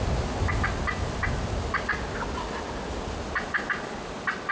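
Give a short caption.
Wild turkeys calling: short, sharp notes, some single and some in quick runs of three to five.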